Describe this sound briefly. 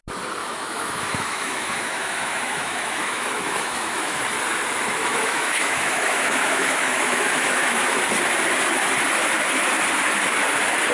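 Heavy rain pouring onto a tiled roof.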